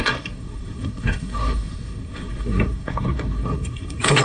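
Scattered light knocks and clunks over a low rumble, with a louder cluster of knocks near the end, on the deck of a wooden fishing boat.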